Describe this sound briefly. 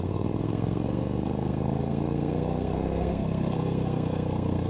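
Honda VTR250 V-twin running through an LCI Parts short stainless muffler with the baffle fitted, accelerating and shifting up through several gears, with wind rushing past. After a cut.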